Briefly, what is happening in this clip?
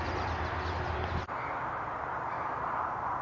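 Outdoor ambience: a steady rushing hiss with wind rumbling on the microphone, and scattered short bird calls, crow-like caws among them.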